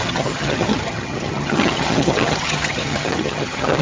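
Wind gusting on the microphone over the wash of open sea water, heard from a boat.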